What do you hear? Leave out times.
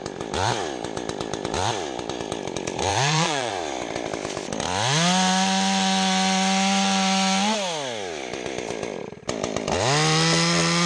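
Stihl MS201T C-M top-handle two-stroke chainsaw with a modified, opened-up muffler, cutting limbs. It revs up and down in many short throttle blips, with several longer stretches held at full throttle.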